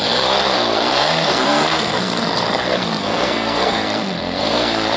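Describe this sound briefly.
Kawasaki four-stroke motocross bike engine, heard from the rider's helmet camera, revving up and dropping back over and over as the bike is ridden hard through loose, deep sand. The bike is worked on heavy throttle just to keep moving on the sand.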